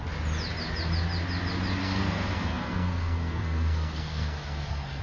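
A motor vehicle's engine running steadily with a low hum. Over it, a bird gives a quick series of about nine short falling chirps in the first two seconds.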